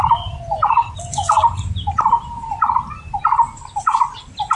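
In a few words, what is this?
bird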